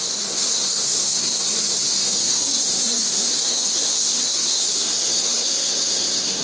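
Steady, high-pitched chorus of insects droning in the trees.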